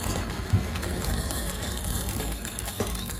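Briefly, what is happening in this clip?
Stick welder's arc crackling steadily as it lays a weld on a steel truck wheel rim, with a few sharper pops and a steady low hum underneath.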